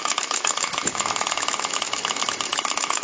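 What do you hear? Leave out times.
Model Upshur hit-and-miss engine running with a fast mechanical clatter, its governor set with two heavy weights and a single strong spring.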